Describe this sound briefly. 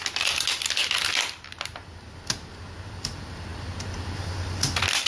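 Plastic tiles of a ShengEn Magic, a Rubik's Magic-style folding puzzle, clacking in quick flurries as they are flipped and folded.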